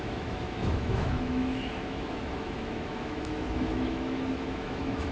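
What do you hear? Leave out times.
Ride noise inside a Bombardier Flexity Outlook low-floor streetcar in motion: a steady low rumble from the running gear under a constant hum.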